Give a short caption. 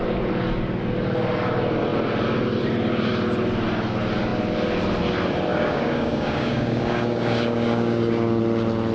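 Grumman Goose twin-engine amphibian flying past, its propeller engines making a steady drone whose pitch slowly falls.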